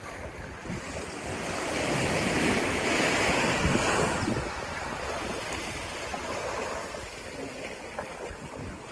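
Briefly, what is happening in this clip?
Small waves breaking and washing up a sandy beach, with wind rumbling on the microphone.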